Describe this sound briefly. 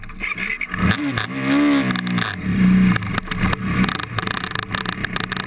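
KTM trail bike engine being ridden off-road, heard from the bike itself, its revs rising and falling with the throttle.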